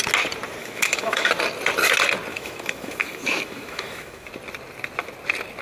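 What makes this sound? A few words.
hockey stick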